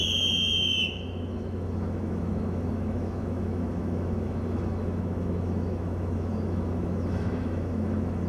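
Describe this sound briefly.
Ferry's engines running with a steady low hum, under hand-whistle signals from the crew at casting off.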